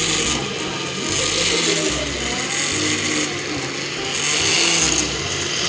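Electric countertop blender motor running in short pulses, switching on and off about every one and a half seconds.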